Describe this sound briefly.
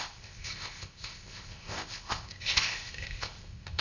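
Satin fabric being handled and stretched over a padded frame: faint rustling and crinkling, with scattered small clicks as screws with washers are worked through it by hand.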